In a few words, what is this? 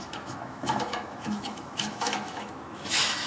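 plastic connector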